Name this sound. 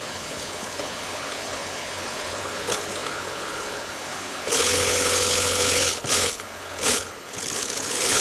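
sewing machine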